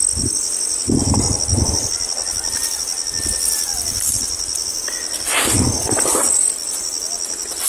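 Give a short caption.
Insects chirring steadily at a high pitch in a fast pulsing buzz.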